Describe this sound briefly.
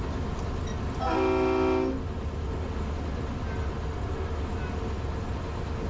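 V/Line A class diesel-electric locomotive running under a steady low engine drone, heard from the cab.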